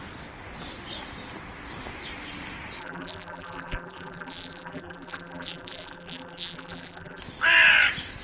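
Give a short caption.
Small birds chirping steadily in quick repeated short notes.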